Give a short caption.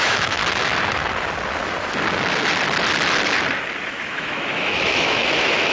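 Rushing noise of a rocket exploding in flight.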